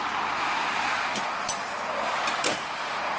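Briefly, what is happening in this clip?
Three short, sharp clicks or knocks over a steady outdoor hiss.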